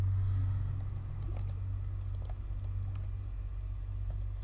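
Computer keyboard keys clicking, a few irregular keystrokes for shortcut commands, over a steady low hum.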